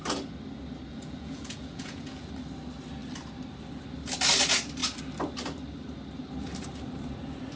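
Trading cards being handled: a brief rustle about halfway through and a few light clicks, over a steady low hum.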